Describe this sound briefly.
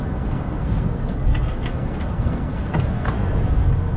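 Street traffic heard from a moving bicycle: a steady low rumble with a few scattered light clicks.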